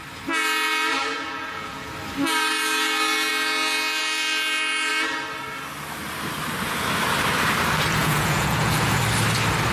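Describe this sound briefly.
Lima LS-1000 diesel switcher's air horn sounding several long blasts.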